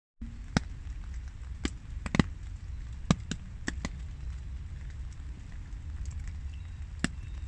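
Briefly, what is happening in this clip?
Rain falling on a nylon tarp over a hammock.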